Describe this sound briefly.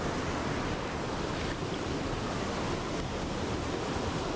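Steady rush of a small waterfall and the fast stream water swirling around it, heard from right at the water's surface.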